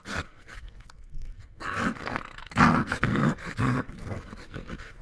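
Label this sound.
dog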